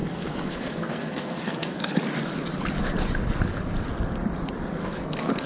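Wind buffeting the microphone over a steady outdoor hiss, with scattered small clicks and light splashes of water lapping at the shoreline.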